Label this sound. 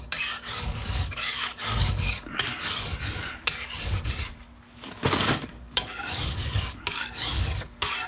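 file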